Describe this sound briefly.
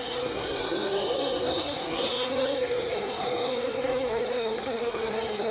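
A radio-controlled model machine's motor running steadily, its hum wavering slightly in pitch, over a constant mechanical noise.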